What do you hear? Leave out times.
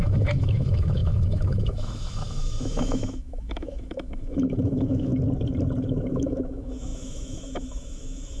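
Scuba regulator breathing underwater, over several slow breaths: a hissing inhale through the regulator alternating with a rumbling burst of exhaled bubbles. A steady low hum runs underneath, with a few faint clicks and scrapes.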